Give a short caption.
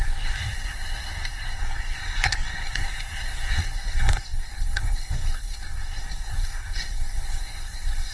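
Mountain bike descending a dirt singletrack at speed: heavy wind rumble on the camera microphone over the hiss of tyres on dirt and leaves.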